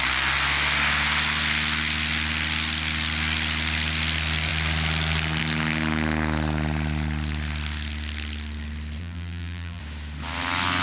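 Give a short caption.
Piper Super Cub light aircraft's piston engine and propeller running loudly, its pitch rising and falling several times.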